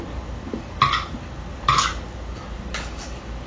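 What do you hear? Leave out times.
Close-up eating sounds.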